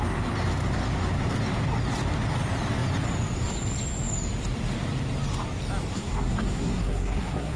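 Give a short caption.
Chickens clucking as a flock of fowl feeds on the ground.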